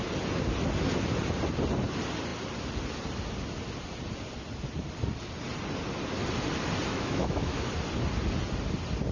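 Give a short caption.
Rough sea water rushing and splashing alongside a moving boat, with wind buffeting the microphone as a low rumble.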